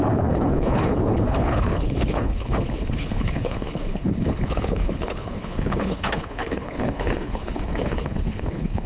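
Wind buffeting a GoPro's microphone as a mountain bike rolls fast down a dry dirt trail, with the tyres crunching over loose stones and the bike rattling. The wind rush eases about two seconds in, leaving more of the clicks and rattles.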